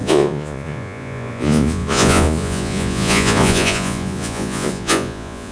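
Elevator arriving at its floor: a couple of clicks, then a low hum that stops about one and a half seconds in. The car and landing doors then slide open with a run of rattling and several clunks, the last one about four and a half seconds in.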